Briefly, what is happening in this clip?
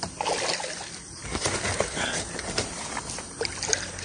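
A small rowboat being moved by hand through shallow water: water sloshing against the hull, with irregular light knocks and bumps from the hull and its rope.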